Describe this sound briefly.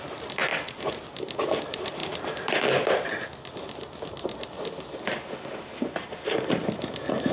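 Canvas high-top sneaker being handled and pulled apart by hand: irregular sharp snaps and cracks.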